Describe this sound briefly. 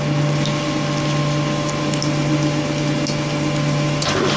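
Steady low electrical hum from the model volcano's water fogger and pump, with a fainter steady higher tone above it, faint liquid squishing and scattered small clicks.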